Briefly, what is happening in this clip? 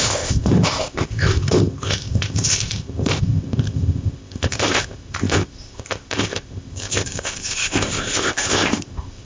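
Hands rummaging through a cardboard box of stationery and handling a packet of oil pastels: irregular rustling and crinkling of packaging with small clicks and knocks, over a faint low hum.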